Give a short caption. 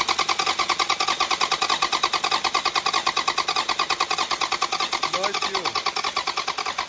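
Toyota 1HD-FTE 4.2-litre straight-six turbo-diesel turning over on its starter motor in fast, even pulses and not firing, because no fuel is getting through. The owner later traces this to the immobiliser.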